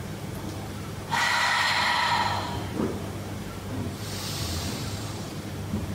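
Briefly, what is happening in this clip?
A woman taking deep yoga breaths.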